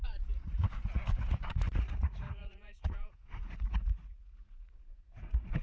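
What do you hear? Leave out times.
Water splashing and sloshing around an action camera dipped into the lake beside the boat.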